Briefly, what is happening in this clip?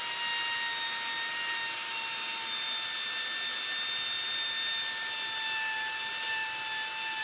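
DCA AMR02-12 electric plunge router running at speed and cutting into a solid-wood panel: a steady high motor whine over a hiss of chips.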